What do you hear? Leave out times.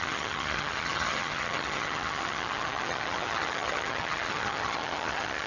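Seagrave tower ladder fire truck's diesel engine running as it backs up, with its reversing alarm beeping over and over.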